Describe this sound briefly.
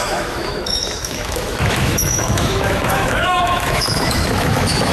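Basketball game in a large gym: the ball bouncing on the hardwood court in repeated knocks, with voices of players and spectators calling out throughout and a few brief high squeaks.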